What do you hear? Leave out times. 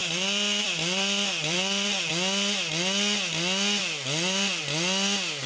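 Stihl MS 661 chainsaw's big single-cylinder two-stroke engine at full throttle cutting through a log.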